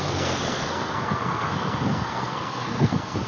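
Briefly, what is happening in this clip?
Steady highway traffic noise: a low engine drone over the hiss of tyres.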